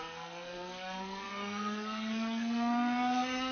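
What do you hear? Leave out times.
Honda's 2015 Formula One 1.6-litre turbocharged V6 engine revving: it holds a steady note briefly.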